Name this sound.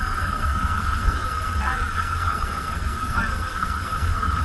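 wind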